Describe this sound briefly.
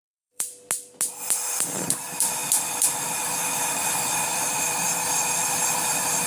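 Channel logo sting.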